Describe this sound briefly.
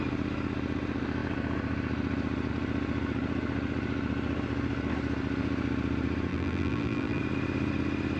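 Triumph Scrambler 1200 XC's 1200 cc parallel-twin engine running steadily while riding through town.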